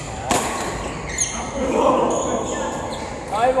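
Badminton rackets striking a shuttlecock in a doubles rally: two sharp smacks, about half a second in and again near a second and a half, with players' voices calling out in between and near the end.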